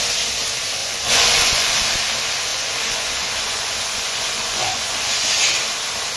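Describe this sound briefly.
Taro leaves and stems sizzling in hot oil in a wok, a loud steady hiss of frying and steam.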